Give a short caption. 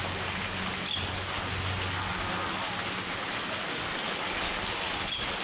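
Outdoor ambience of a steady low rumble.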